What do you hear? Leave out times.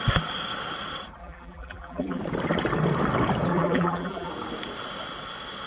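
Scuba diver breathing through a regulator underwater.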